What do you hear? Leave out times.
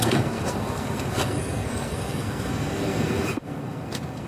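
Glass shop door pulled open and swinging.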